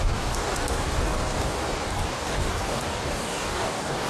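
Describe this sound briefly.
Small twig-and-brush campfire burning with a steady hiss and a few sharp crackles and snaps.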